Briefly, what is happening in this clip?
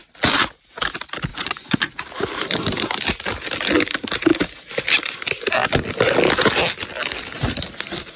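A mailer envelope being torn open and crinkled by hand: irregular tearing and rustling of the wrapping.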